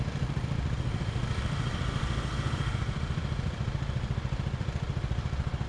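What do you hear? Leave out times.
Motorbike running steadily along the road: a constant low drone of engine and riding noise.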